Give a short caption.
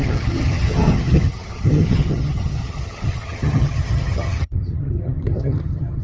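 Steady hiss of a fire hose stream spraying water onto the smouldering debris of a knocked-down shed fire.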